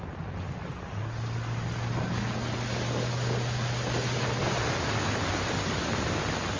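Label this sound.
motorboat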